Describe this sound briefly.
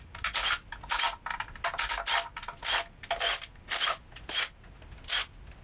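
Cordless impact wrench loosening bolts on a 4BD2T diesel engine block during teardown. It fires in many short bursts.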